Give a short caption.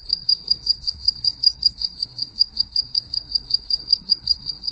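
A cricket chirping steadily in an even, rapid run of identical high-pitched pulses.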